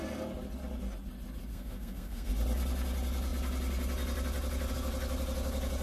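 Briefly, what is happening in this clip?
A car door shuts.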